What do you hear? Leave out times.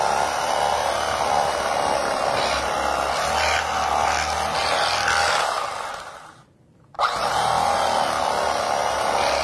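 Cuisinart electric knife running, its reciprocating serrated blades sawing through a crusty loaf of bread with a steady buzz.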